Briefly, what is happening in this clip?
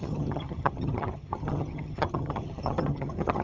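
Footsteps of several people on a wooden boardwalk, an irregular run of hollow knocks, over a low rumble of wind buffeting the microphone.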